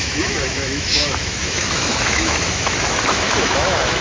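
Steady wind on the microphone and small waves washing against a rocky shoreline, with a short laugh and faint voices in the background.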